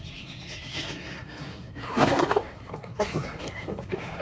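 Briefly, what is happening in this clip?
Stifled vocal sounds from people trying to stay quiet, short gasps and held-back laughs, over the rustle of nylon backpacks being handled.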